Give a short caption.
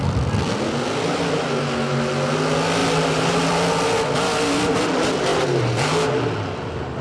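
Two monster truck engines in a side-by-side drag race: held at a steady rev.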